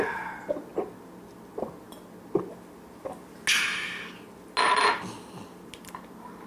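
Small drinking glasses clinking and knocking: a sharp clink just after the start, a few light taps, and a louder ringing glass clink about four and a half seconds in.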